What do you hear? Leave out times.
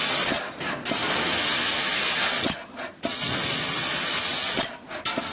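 Fiber laser cutting machine cutting sheet metal: a loud, steady hiss of assist gas and sparks from the cutting head.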